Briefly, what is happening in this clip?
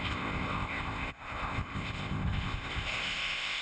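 Jump plane cabin noise: engine and propeller drone with the door open, broken by knocks and clicks.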